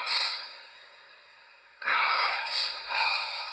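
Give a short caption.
A man snorting hard through his nose in several sharp sniffs, in three bouts, with heavy breaths and sighs between.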